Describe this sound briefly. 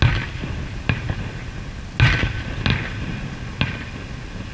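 Aerial fireworks shells bursting: more than a dozen sharp bangs at irregular intervals, some trailing off in a short echo.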